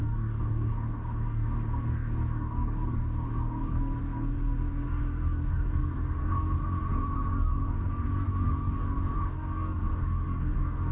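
BMW R1150GS Adventure's flat-twin boxer engine running steadily under way: a low rumble with a thin whine that rises slightly in pitch about halfway through.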